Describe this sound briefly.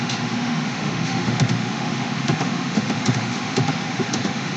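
Computer keyboard keys clicking irregularly as a file name is typed, over a steady background hum.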